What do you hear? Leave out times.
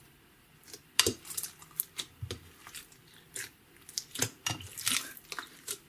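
Hands squishing, folding and stretching blue glitter slime, a mix of clear slime, makeup and glitter. It makes irregular wet squelches and sharp clicks and pops as air pockets burst.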